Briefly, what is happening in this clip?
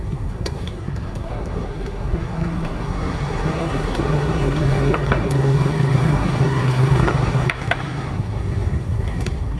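Chopsticks and spoons clicking and clinking against ceramic bowls and plates now and then, over a steady low hum.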